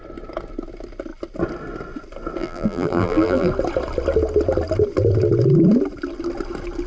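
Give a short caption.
Muffled underwater sound picked up by a submerged camera: water sloshing and gurgling against it.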